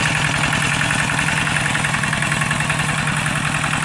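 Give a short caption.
Single-cylinder diesel engine of a two-wheel walking tractor chugging steadily under load as it pulls a trailer of rice sheaves, growing slightly fainter as it moves away.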